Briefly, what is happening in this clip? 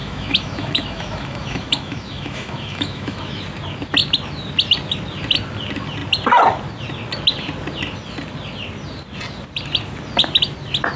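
Domestic chicks peeping constantly, a rapid stream of short high cheeps as they feed beside the hen.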